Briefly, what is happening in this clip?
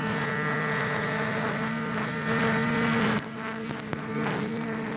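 Backpack brush cutter running at high revs, spinning 2.2 mm nylon trimmer line through grass: a steady, high engine whine.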